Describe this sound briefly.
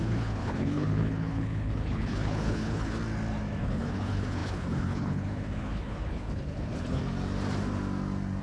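ATV engine running hard under load.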